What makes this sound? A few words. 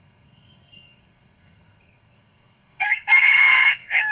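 rooster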